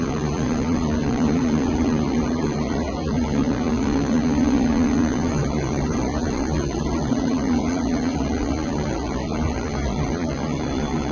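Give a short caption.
Steady rumble and hum of a metro station platform with a train standing at it, doors open, and a faint hum that comes and goes.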